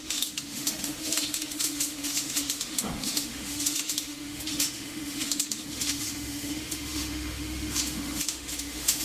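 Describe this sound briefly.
Articulated plastic finger-claw extensions clicking and clacking against each other as the fingers flex, many quick irregular clicks over a steady machine hum.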